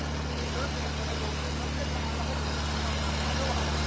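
Fire truck engine idling close by: a steady low hum that holds even throughout.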